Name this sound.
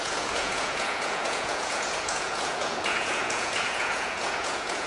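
applause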